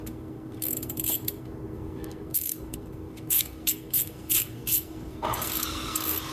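Metal hand tools clinking as a socket and extension bar are handled: a string of sharp, irregular clicks, then a short rattling scrape near the end.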